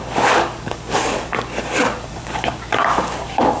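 Hands stretching and folding soft, sticky baguette dough in a plastic tub during bulk fermentation: a series of soft squelching, sticky handling sounds with a few light clicks from the tub.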